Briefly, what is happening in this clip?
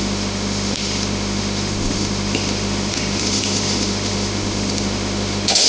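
Basted milkfish sizzling and crackling as it grills over glowing embers, a steady hiss with scattered sharp pops.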